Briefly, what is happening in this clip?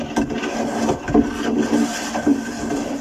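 A white rod stirring potassium chloride brine in a large glass jar, making a continuous scraping and swishing with scattered clicks against the glass.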